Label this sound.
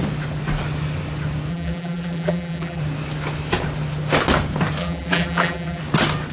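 knocks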